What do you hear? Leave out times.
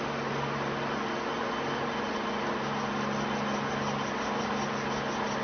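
Steady hum and hiss, with faint scratching of a small hand tool scraping grit off a Winchester 94 part held in a rag.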